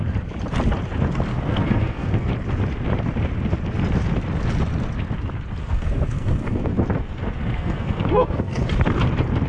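Wind buffeting the microphone over the rumble and rattle of a mountain bike rolling fast down a dirt trail, with knocks from bumps in the track. A short rising squeak about eight seconds in.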